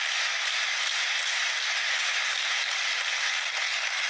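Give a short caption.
Steady applause from an audience, a continuous dense clatter of many hands with no single claps standing out.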